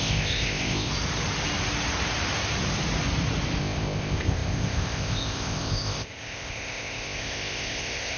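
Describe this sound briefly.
Steady rushing splash of water running down an outdoor fountain.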